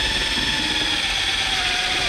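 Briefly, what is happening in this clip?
Milwaukee M18 Fuel cordless impact driver driving self-tapping screws into the metal housing of a garage door opener.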